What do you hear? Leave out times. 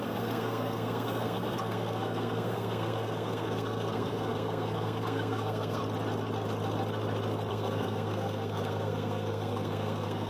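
Small vintage tractor's engine running steadily while pulling a manure spreader across a field.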